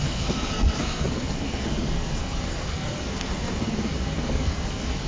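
Steady hiss of room noise on a microphone, with a single low thump about half a second in.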